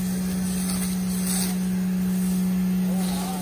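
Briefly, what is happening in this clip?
Sun Joe electric pressure washer running steadily with a constant low hum, spraying foam through a foam cannon with a steady hiss of spray.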